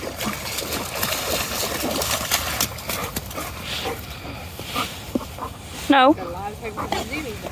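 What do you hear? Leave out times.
Alaskan malamutes wading through the shallow edge of a lake, water sloshing and splashing around their legs.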